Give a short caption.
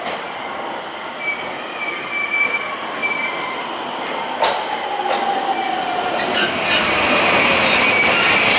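Sotetsu 10000 series electric train arriving and braking: the whine of its Mitsubishi three-level IGBT VVVF inverter falls in pitch as the train slows. Wheel and running noise grows louder as the cars draw level.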